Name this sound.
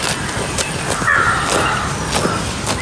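cow grazing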